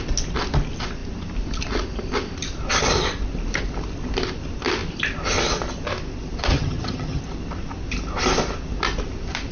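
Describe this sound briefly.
A man chewing and biting into chicken masala curry eaten by hand, with wet mouth sounds and irregular short clicks.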